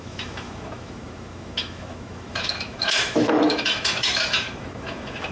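Steel lifting chain and hook of an engine hoist clinking and rattling as they are handled. A cluster of sharp clanks starts about two seconds in and runs for about two seconds.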